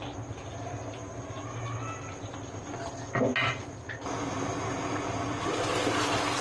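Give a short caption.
Chicken in thick yogurt masala simmering in a nonstick kadai, with a quiet sizzle and bubbling.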